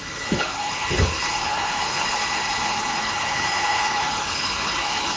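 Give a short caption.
Cordless handheld vacuum cleaner running with a steady whine.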